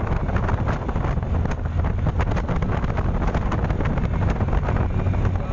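Wind buffeting the microphone through the open side of a moving auto-rickshaw on the highway, over the vehicle's steady low engine and road drone.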